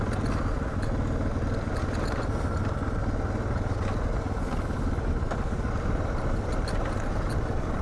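Off-road motorcycle engine running steadily, with a few light clicks over it.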